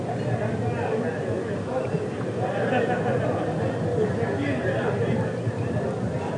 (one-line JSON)
{"title": "Lithuania - North Pier at Night", "date": "2016-07-30 00:21:00", "description": "Recordist: Anita Černá\nDescription: Night recording on the pier. People talking, subtle water sounds and wind. Recorded with ZOOM H2N Handy Recorder.", "latitude": "55.30", "longitude": "21.01", "timezone": "Europe/Vilnius"}